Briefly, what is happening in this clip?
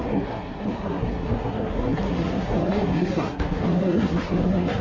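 Passenger coach of an express train running at speed, heard from its open doorway.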